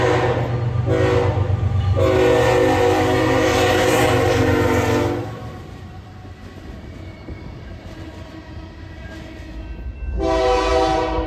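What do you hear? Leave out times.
BNSF diesel freight locomotive air horns sounding.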